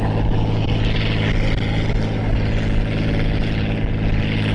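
Oliver farm tractor's engine running hard under full load, dragging a weight-transfer sled; the note holds a steady pitch throughout.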